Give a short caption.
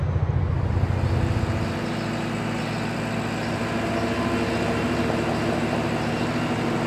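Farm machinery engine running steadily.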